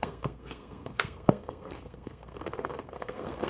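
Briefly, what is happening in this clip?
Plastic cereal bag crinkling and crackling as it is handled and folded shut. Scattered sharp clicks and knocks run through it.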